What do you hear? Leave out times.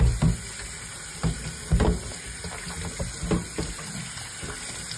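Kitchen tap running into a stainless steel sink while an air fryer basket is scrubbed and rinsed by hand. Irregular knocks and bumps sound as the basket is handled against the sink.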